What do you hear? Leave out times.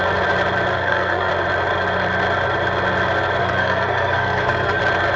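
CFMoto CForce 520 ATV's single-cylinder engine running steadily while it cruises along an asphalt road, with road noise underneath.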